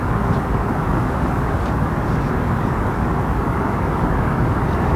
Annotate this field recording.
road traffic from Condell Road behind us, River Shannon ahead. From across the river industrial noise. Jet aircraft passing overhead. Some small propeller aircraft from Coonagh airfield.